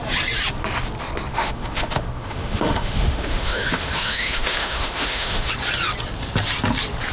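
Close handling noise: rustling and rubbing with scattered sharp clicks and knocks, over a low wind rumble.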